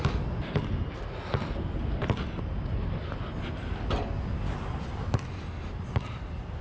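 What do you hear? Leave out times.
Nike True Grip basketball bouncing on the court.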